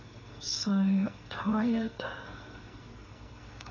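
A person's voice saying a short two-part word or phrase, softly, about half a second in, set off by a hiss at the start and a couple of light clicks; a faint low steady hum of room tone lies underneath.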